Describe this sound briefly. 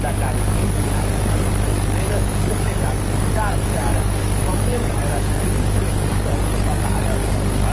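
A man talking at an even pace over a loud, steady low hum and a faint high-pitched whine.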